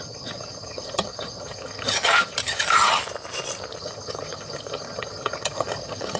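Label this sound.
ladle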